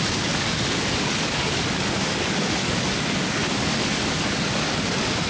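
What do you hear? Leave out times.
Floodwater rushing over a weir and churning below it: a steady, loud roar of water.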